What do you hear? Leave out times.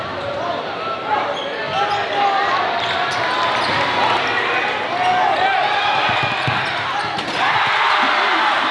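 Live basketball game sound in a gym: a ball bouncing on the hardwood court and a crowd talking and shouting.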